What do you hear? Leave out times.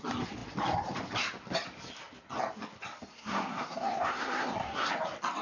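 Two dogs play-fighting, growling and barking in quick, uneven bursts.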